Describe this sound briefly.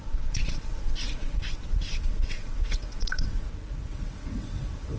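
Small plastic makeup containers being handled and opened: a run of light plastic clicks and taps from caps and lids, over a low handling rumble.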